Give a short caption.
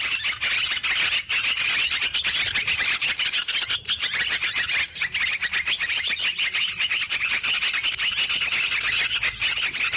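Bird-lure recording of yellow-vented bulbuls (trucuk): a loud, unbroken stream of rapid, overlapping chirps and chattering calls.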